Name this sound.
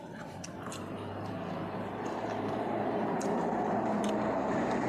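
chewing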